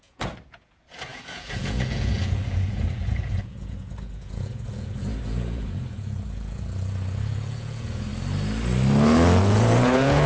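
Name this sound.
car engine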